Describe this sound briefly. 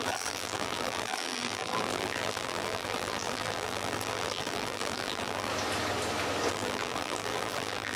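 Hot oil sizzling and crackling steadily around patties shallow-frying in a pan.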